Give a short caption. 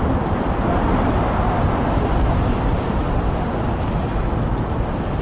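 Steady wind rush and low rumble on the microphone of a bicycle-mounted camera while riding.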